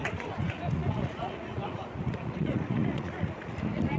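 Distant, unintelligible voices of players and spectators calling out across an outdoor soccer pitch, with a few faint knocks in the first second.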